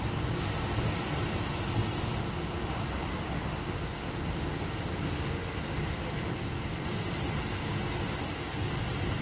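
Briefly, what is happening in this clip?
Running sound of a Keio 7000 series electric train with Hitachi IGBT inverter drive, heard inside the passenger car at speed: a steady rumble of wheels and running gear.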